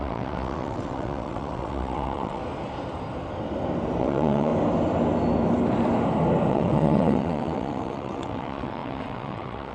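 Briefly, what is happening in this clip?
Steady hum of city traffic.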